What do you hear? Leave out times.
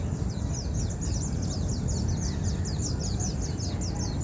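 Outdoor ambience.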